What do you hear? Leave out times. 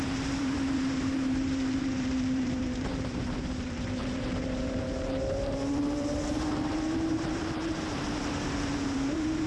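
BMW S1000RR inline-four sportbike engine running hard on track under a constant rush of wind. Its pitch sags.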